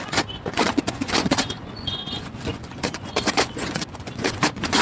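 Cardboard box and packing tape being torn open by hand: a run of irregular ripping and crackling, with a brief high squeak about two seconds in.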